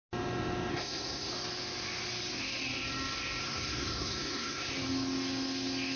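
Hybrid CNC tube bender running while it bends mild steel rectangular tubing: a loud, steady machine whine and hiss that starts abruptly a moment in, with a few faint steady tones coming and going.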